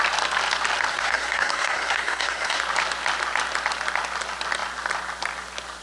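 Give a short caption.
Audience applauding in a gymnasium.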